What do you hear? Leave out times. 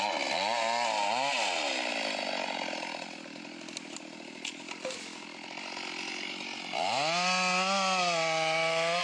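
Chainsaw revving in three bouts of repeated rising and falling bursts, dropping back to a lower idle between them, as it cuts wooden fence posts.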